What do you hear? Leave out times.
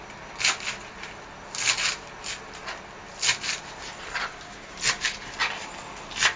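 Kitchen knife cutting through celery leaves onto a plastic cutting board.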